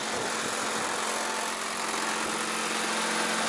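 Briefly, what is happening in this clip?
Small engine of a crawler-tracked pesticide sprayer running steadily as the machine travels.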